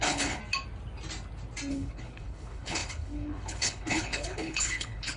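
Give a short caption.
A ceramic soup spoon clinking and scraping against a ceramic bowl of rice porridge while eating.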